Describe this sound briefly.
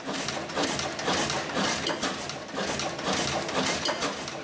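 A 1907 12 hp Blackstone kerosene oil engine running with a steady, rapid mechanical clatter.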